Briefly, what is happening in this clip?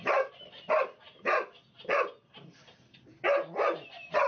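English Springer Spaniel barking at a toy during play: about twenty short, sharp barks, mostly in quick runs of two or three.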